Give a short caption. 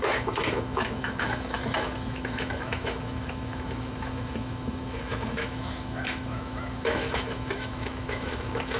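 Screwdriver work on small screws in a CD changer's sheet-metal chassis: light metallic clicks and clacks.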